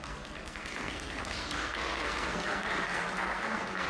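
Audience applauding. The clapping builds from about a second in and stays loud.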